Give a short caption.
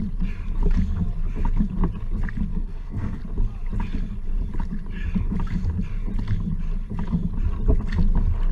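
Paddle strokes from a double-bladed paddle splashing on alternate sides of a racing kayak at racing pace, a regular run of splashes over a steady low rumble.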